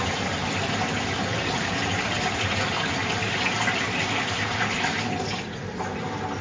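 Tap water running into a steel pot while rice and green moong dal are washed by hand, a steady rush that stops about five seconds in. A short click comes near the end.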